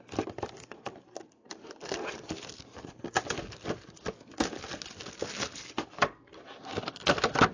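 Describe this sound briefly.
Packaging of a trading card box being torn open and crinkled by hand: dense, irregular crackling and rustling that comes in spells, with a few short pauses.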